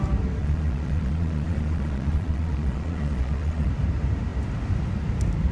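Steady low rumble of a moving passenger train heard from inside a Budd dome car: wheels running on the rails.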